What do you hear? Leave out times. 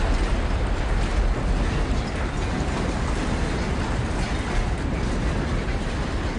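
Simulated earthquake shaking.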